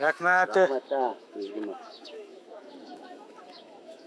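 A man's voice speaking for about the first second and a half, then a low, steady outdoor background.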